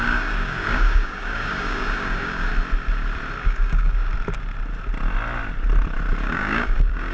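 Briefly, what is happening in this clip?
Motocross bike engine under race load, revving up and falling off again and again as the rider works the throttle through ruts and jumps, with sharp knocks and clatter from the bike over the bumps. Heavy wind rumble on a helmet-mounted microphone runs underneath.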